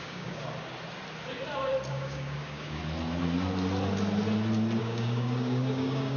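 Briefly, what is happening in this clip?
Rally car engine accelerating hard along a closed street stage.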